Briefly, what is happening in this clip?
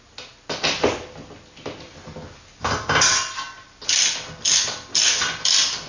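Hand socket wrench ratcheting a bolt up into the ceiling.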